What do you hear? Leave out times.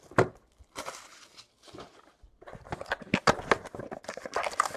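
Foil wrapper of a baseball card pack being torn open and crinkled in the hands, in irregular bursts of tearing and crackling.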